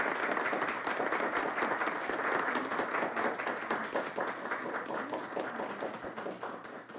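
Audience applauding, many hands clapping at once, thinning out and fading toward the end.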